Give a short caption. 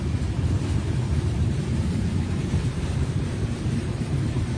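Freight train boxcars and covered hopper cars rolling past: a steady low rumble of steel wheels on rail.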